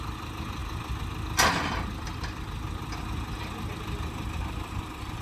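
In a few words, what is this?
diesel engine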